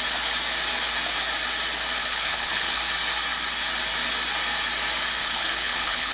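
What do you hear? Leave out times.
Vibratory bowl feeder running, loaded with wooden clothespin parts: a steady, dense rattling hiss of the wooden pieces shaking along the bowl, over a low electrical hum.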